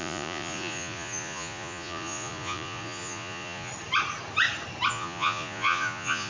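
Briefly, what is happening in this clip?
Small fluffy spitz-type dog giving short, high-pitched yips.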